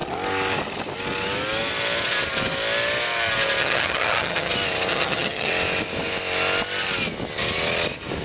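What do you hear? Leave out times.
Petrol two-stroke brush cutter with a metal cutting disc running at high revs while mowing dense, tall grass, its engine note rising and falling as the blade meets the grass.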